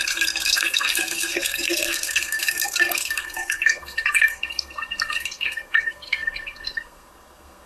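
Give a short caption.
Liquid poured from a bowl into a glass bottle: a steady pour whose ringing tone rises in pitch as the bottle fills.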